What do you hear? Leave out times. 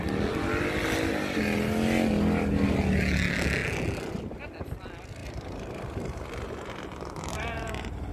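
Wind buffeting the microphone.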